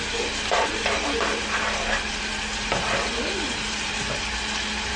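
Gravy with onions and green peppers bubbling and sizzling in a skillet on a gas stove while it is stirred. A few light knocks of the stirring utensil against the pan come in the first three seconds.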